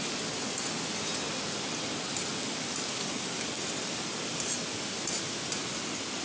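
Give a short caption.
Thin potato slices frying in olive oil on a stainless teppanyaki griddle held at 180 °C: a steady sizzle with scattered small crackles.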